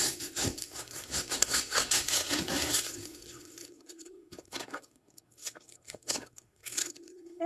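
Kitchen knife cutting through an onion on a bamboo cutting board. A quick run of sawing strokes lasts about four seconds, then gives way to sparser, separate scrapes and knocks of the blade on the board.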